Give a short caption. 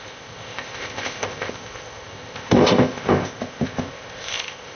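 Parts of a steel barrel smoker being handled during unpacking: irregular metallic clanks and knocks, with rustling of plastic wrapping and cardboard packing in between.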